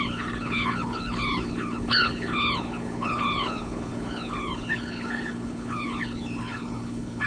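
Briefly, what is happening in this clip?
A flock of birds calling, many short, overlapping honking calls.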